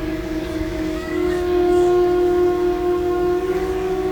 Innstraße, Innsbruck, Österreich - Musikminiaturen vogelweide
vogelweide, waltherpark, st. Nikolaus, mariahilf, innsbruck, stadtpotentiale 2017, bird lab, mapping waltherpark realities, kulturverein vogelweide, veranstaltung 10 musikminaturen von studenten des konz Innsbruck
Innsbruck, Austria, May 2017